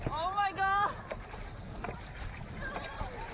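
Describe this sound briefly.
Surf rushing and wind buffeting the microphone.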